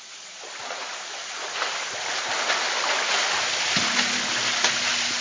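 Water splashing and sloshing in a polar bear's pool as the bear wades and hauls itself out, with short splashes throughout and a low steady hum joining about four seconds in.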